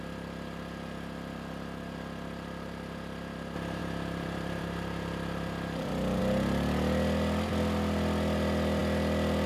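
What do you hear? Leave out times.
Erayak 4500P inverter generator running steadily under load.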